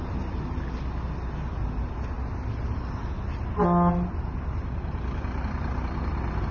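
A vehicle horn gives one short toot, about half a second long, some three and a half seconds in, over a steady low rumble.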